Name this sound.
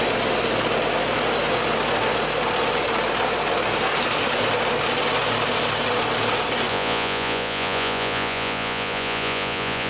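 flail mower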